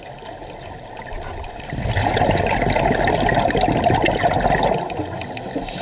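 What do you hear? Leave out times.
Scuba diver breathing through a regulator underwater.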